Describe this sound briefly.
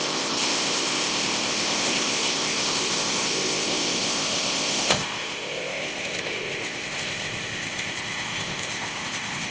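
Märklin H0 model trains running under analog control: a steady small-motor hum and wheel-on-track rumble whose pitch shifts as the locomotives change speed.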